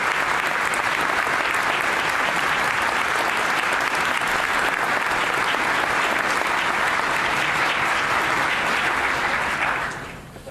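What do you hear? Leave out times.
A large audience giving a standing ovation.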